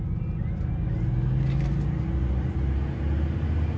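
Fire engine's diesel engine running under way, heard as a loud, steady drone inside the cab. Faint short rising chirps sound about twice a second near the start.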